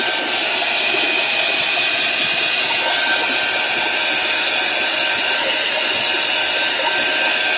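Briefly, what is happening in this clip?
Small handheld dryer running steadily and blowing hot air over wet watercolour ink on paper to dry it: an even rushing hiss with a thin high whine from the motor.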